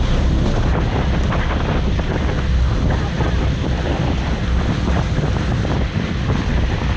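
Wind buffeting the microphone on a moving river passenger boat, over the boat's steady low engine rumble and the splashing of its wake along the hull.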